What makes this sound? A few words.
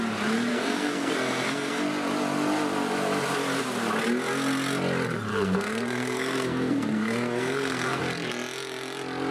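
truck engine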